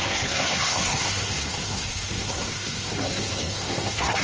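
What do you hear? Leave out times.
Kitchen tap running, its stream splashing into a plastic cup held beneath it and overflowing into a stainless steel sink. The water is being run through a newly installed housing water filter to flush it.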